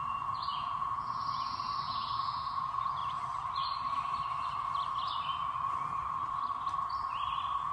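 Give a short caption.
Chorus of 17-year periodical cicadas: a steady, unbroken drone from many insects calling at once.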